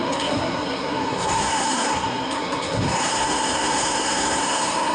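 Edwards Pearson 3 m, 60-tonne CNC press brake running: a steady machine hum, with a higher whine from its drives coming in briefly about one and a half seconds in and again from about three seconds on.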